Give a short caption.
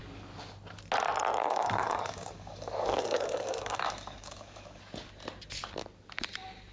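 A kitten playing with a small ball on a wooden floor.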